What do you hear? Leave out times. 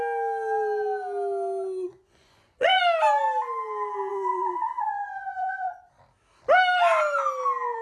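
Pocket beagle "aroo" howling.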